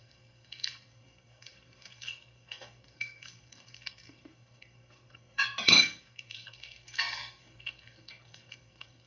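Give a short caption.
Balut eggshell being cracked and peeled by hand, in many small crackles and clicks as shell pieces drop onto a ceramic plate.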